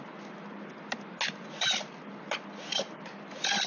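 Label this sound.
keyboard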